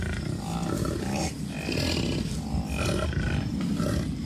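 North American bison grunting low and repeatedly, from a herd of cows and calves.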